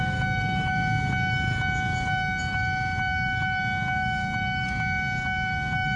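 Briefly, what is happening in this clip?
Railway level-crossing warning alarm sounding one steady, unbroken high tone while the barrier is down, over the low rumble of idling motorcycles and road traffic.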